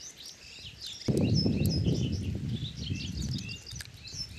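Many small birds chirping and twittering throughout. About a second in, a loud low noise starts suddenly and lasts about two and a half seconds, louder than the birds.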